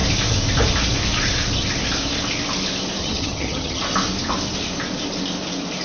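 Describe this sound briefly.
Patties of batter frying in hot oil in a pan.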